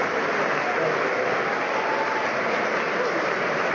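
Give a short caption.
Two sharp racket strikes on a shuttlecock, each with a trailing echo.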